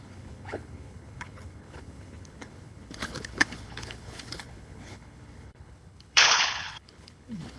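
A single gunshot about six seconds in: a sudden sharp crack, the loudest sound here, fading over about half a second. Softer rustling and a small click come before it.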